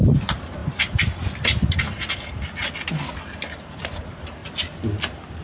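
Knife scraping against the large, hard scales of a parrotfish as they are pried off: a string of short, irregular scrapes and clicks, several a second.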